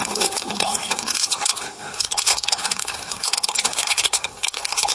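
Rapid, irregular metallic clicking and tapping of hand tools working against the gearbox housing, in clusters with a short break about two seconds in.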